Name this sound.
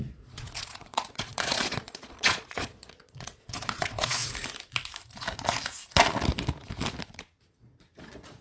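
card pack wrapper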